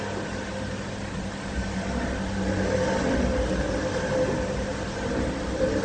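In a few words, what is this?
hum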